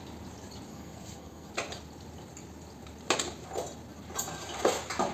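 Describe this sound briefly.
Scattered metallic clicks, taps and clinks of a hand tool working on the compressor and copper piping of an air conditioner's outdoor unit.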